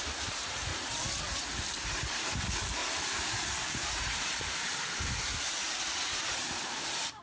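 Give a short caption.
Garden hose spray nozzle jetting water onto a plastic kiddie pool to rinse it out.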